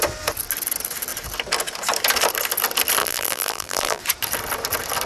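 Metal clicking and knocking from hand-tightening the clamp bolts of truck bed rack base mounts, in short quick bursts with single knocks between.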